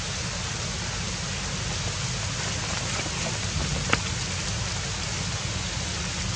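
Steady, even hiss with no clear pitched sound, and one short click about four seconds in.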